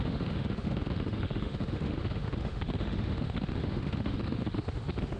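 Bass boat running on open water: loud, rough wind buffeting on the microphone over the low rumble of the outboard motor.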